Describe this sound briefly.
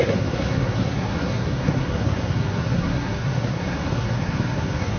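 Steady low hum of a car's engine and road noise heard from inside the cabin.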